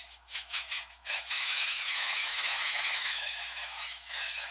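Makeup setting spray misting onto the face: several quick short hisses, then one long steady spray hiss of about three and a half seconds that cuts off at the end.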